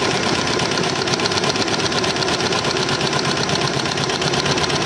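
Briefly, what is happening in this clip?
Richpeace computerized embroidery machine running, its needle stitching rapidly and steadily.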